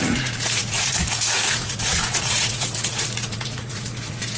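Gloved hands crinkling a 2021 Bowman baseball card pack wrapper and riffling through a stack of cards: an irregular rustling crackle in bursts, with one sharp knock near the end.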